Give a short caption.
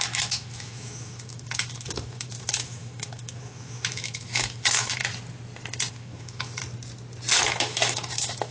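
Foil booster-pack wrapper of a Pokémon trading card pack being crinkled and torn open by hand.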